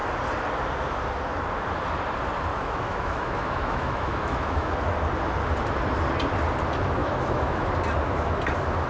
Landstraße, Vienna, Austria - Street
EM 172 Binaural
Wien, Austria, 21 January 2017, ~17:00